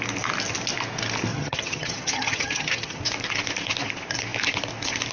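Plastic spoon stirring a thick, wet flour-and-spice batter in a bowl: soft squelching with many small irregular clicks of the spoon against the bowl.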